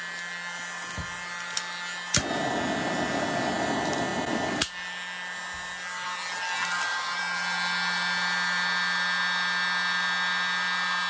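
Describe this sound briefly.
Small electric mini blower running steadily with a hum and a high whine, blowing air onto wet acrylic paint to push it open into a bloom.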